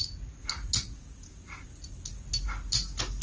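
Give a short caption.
Small metal jewelry pieces being handled: irregular light clicks and taps of metal against metal.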